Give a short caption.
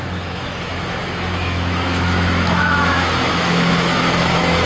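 A motor vehicle's engine running with a low steady hum, growing steadily louder as it draws closer.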